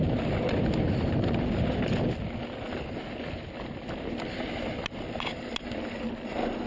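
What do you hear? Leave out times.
Ibis Mojo HD mountain bike descending a dirt trail, heard from a camera mounted on the rider: a steady rumble of tyres on dirt and wind on the microphone, broken by frequent sharp clicks and rattles as the bike goes over bumps.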